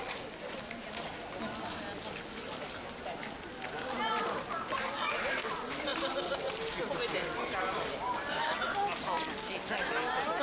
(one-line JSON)
{"title": "Osaka, Osakajo, Osaka Castle - west entrance", "date": "2013-03-30 18:06:00", "description": "a swarm of tourists walking in both directions. just entering but seems like a busy place, visited frequently, jiggling with people. recording reverberate by a gate passage nearby.", "latitude": "34.69", "longitude": "135.52", "altitude": "31", "timezone": "Asia/Tokyo"}